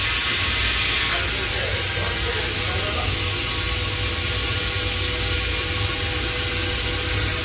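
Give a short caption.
Steady hiss of the M7 rail car toilet's flush spray.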